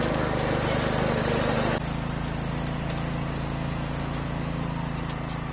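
A small engine running steadily with a continuous low hum, mixed with noise from the crowd. The hum shifts and the crowd noise drops at a cut about one and a half seconds in.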